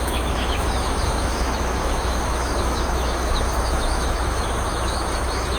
太麻里鄉金崙林道, Taitung County - Facing the village
Stream sound, Beside the river embankment, Facing the village, Insect cry, Bird cry, Shotgun sound, Dog barking, Chicken crowing
Taitung County, Taimali Township, 金崙林道, April 2018